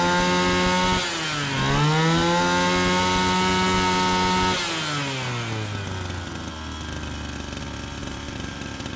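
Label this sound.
brush cutter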